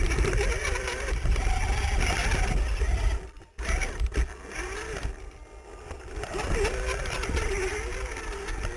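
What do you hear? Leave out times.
Dual brushed electric motors and geared drivetrain of an RC rock crawler whining and straining as it climbs over rocks, heard from a camera mounted on the chassis, with a heavy low rumble of the chassis jolting on the rocks. The sound cuts out sharply for a moment several times.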